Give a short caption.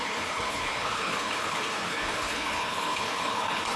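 Electric heat gun blowing steadily as it shrinks heat-shrink wrap over a battery pack.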